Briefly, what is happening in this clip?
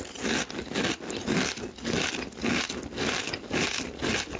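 A person chewing dry cereal.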